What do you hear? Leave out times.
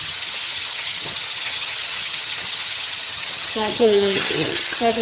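Fish fillets sizzling in butter on a hot flat-top barbecue griddle: a steady frying hiss.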